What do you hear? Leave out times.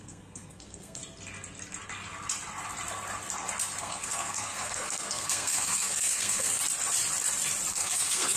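An egg frying in oil on a flat iron tawa.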